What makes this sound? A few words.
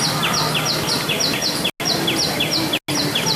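chirping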